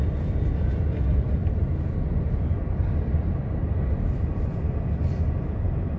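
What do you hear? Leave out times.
Steady low rumble of a car, heard from inside its cabin in slow highway traffic: engine and road noise.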